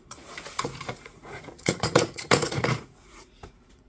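Plastic snap-blade utility knives being set down among tools in a cardboard box: a series of light clicks and knocks with some rustling, busiest about two to three seconds in.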